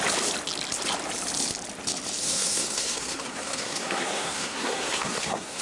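Water splashing and trickling: an irregular rush of small splashes on a river surface.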